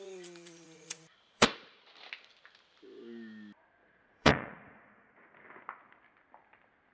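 Sharp whacks of a bamboo axe chopping down onto a bag of potato chips on a wooden stump, about one and a half seconds in and again, loudest, about four and a half seconds in, when the bag is hit and the chips scatter.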